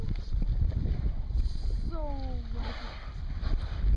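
Wind rumbling on the microphone over the low noise of the boat on the water. About two seconds in, a person gives a drawn-out falling "ooh", and a short held vocal tone sounds right at the start.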